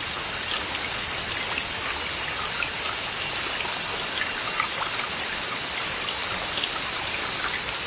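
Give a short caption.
A steady high chorus of insects over the soft trickle and scattered drips of shallow spring water running over plants and sheeting.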